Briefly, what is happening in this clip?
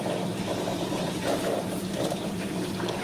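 Very young Ragdoll kittens giving short, high mews now and then, about six in all.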